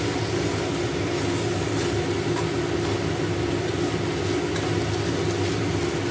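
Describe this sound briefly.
Curry paste frying in a stainless steel wok over medium heat, stirred and scraped with a wooden spatula, under a steady low machine hum.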